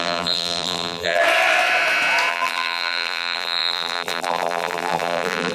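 Gym scoreboard horn sounding one steady blast of about two and a half seconds, starting about one and a half seconds in, signalling a stoppage in a basketball game. Before it, a basketball bounces on the hardwood floor amid players' voices.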